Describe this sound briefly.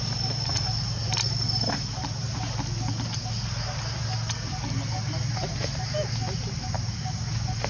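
Outdoor ambience of steady high-pitched insect buzzing over a low steady hum, with a faint chirp repeating evenly and a few soft clicks.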